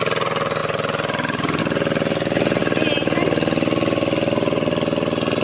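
A small engine running steadily at an even speed, with a fast regular chugging pulse.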